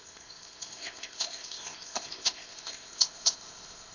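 A run of light, sharp clicks and taps, about eight over three seconds and loudest near the end, from kitchen utensils and a seasoning jar knocking while crabs are seasoned in an aluminium wok.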